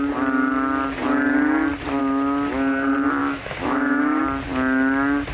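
A chorus of kintel frogs (Kaloula narrow-mouthed frogs) giving loud, deep, bassy calls from inflated throats. The calls come one after another, each under a second long, with at least two frogs overlapping.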